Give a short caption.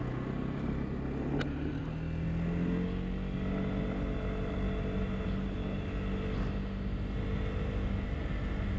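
100cc motorcycle engine running under way.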